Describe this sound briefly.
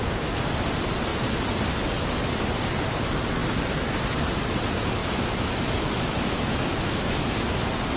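Spillway outflow pouring into the river as churning white water: a loud, steady rush of water.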